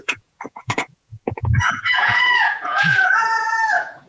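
A few short clicks, then a drawn-out pitched call lasting about two seconds, in two parts, that cuts off suddenly at the end.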